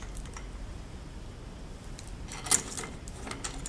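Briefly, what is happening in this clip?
Clicks and knocks of plastic and metal parts being handled: a laminating film roll being fitted onto its shaft with plastic core chucks and a metal locking collar.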